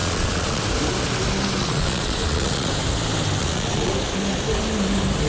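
Steady hiss of water splashing in a public square's fountain, with faint low tones underneath.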